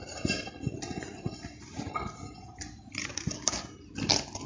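African grey parrot grinding its beak: quiet, irregular clicking and rasping as the lower mandible scrapes against the upper, a little louder about two and a half and four seconds in. Beak grinding is the sign of a relaxed, content parrot.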